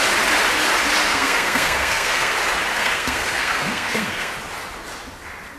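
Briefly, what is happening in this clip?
Audience applauding.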